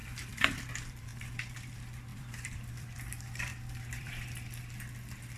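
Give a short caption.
Clumps of wet snow dropping from tree branches and landing as scattered soft pats and taps, irregular and unhurried.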